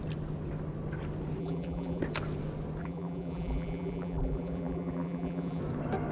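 Electric trolling motor running with a steady low hum, with a couple of sharp clicks over it, the loudest about two seconds in.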